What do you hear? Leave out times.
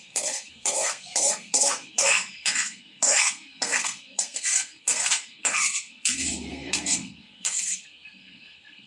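Hand-cranked rotary egg beater whipping cream in a steel pot.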